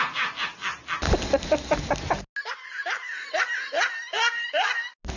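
Men laughing hard in short, repeated bursts, across spliced clips that cut off abruptly twice.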